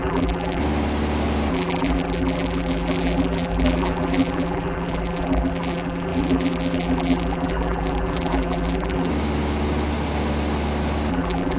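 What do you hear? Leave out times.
Light aircraft's propeller engine running steadily in level flight, heard from inside the cabin: a constant low hum with several steady tones above it and a rushing hiss.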